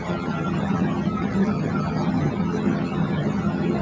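Motorboat engine running at a steady speed, a continuous low drone.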